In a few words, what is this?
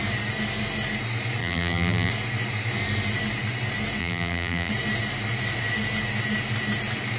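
car engine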